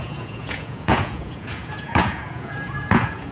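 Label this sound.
basketball bounce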